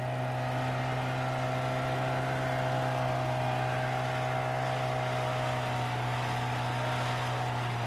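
A boat's motor running steadily under way, a constant low hum with a droning whine above it and a hiss of water and wind; the pitch sags slightly near the end.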